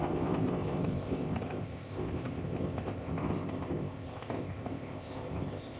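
Hard plastic wheels of a toy wagon rolling over gravel, a steady rattling crunch of small irregular knocks that slowly fades as the wagon moves away.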